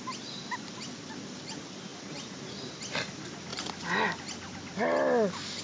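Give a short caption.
Juvenile Australian magpie's begging squawks while being hand-fed.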